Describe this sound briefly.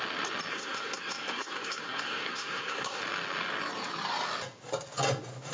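Hand torch burning with a steady hiss while it heats a soldered copper pipe joint to desolder an end cap.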